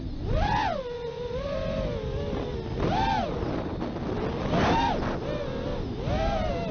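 FPV racing quadcopter's brushless motors and propellers whining, the pitch surging up sharply about four times with throttle punches and falling back between, each surge with a rush of noise.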